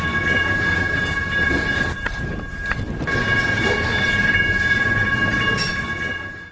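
Train running with a low rumble and a steady high-pitched tone over it. The tone drops out for about a second around two and a half seconds in and then returns. Everything cuts off abruptly near the end.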